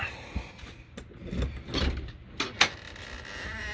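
Footsteps and a few sharp knocks and clicks, then a door opened near the end, with a faint creak.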